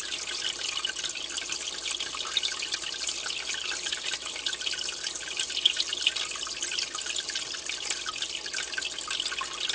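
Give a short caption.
Aquarium water trickling and splashing steadily, a filter's running water, with many small drips and a few sharper plinks.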